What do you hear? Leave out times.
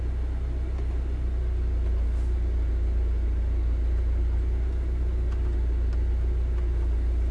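Mini Cooper S's 1.6-litre turbocharged four-cylinder car running steadily: a low, even drone.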